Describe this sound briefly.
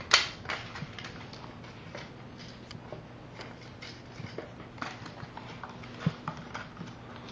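Kittens batting a small ring of cardboard tube across a tile floor: faint scattered clicks and scratchy scuffles of the cardboard and their paws and claws, in several short clusters.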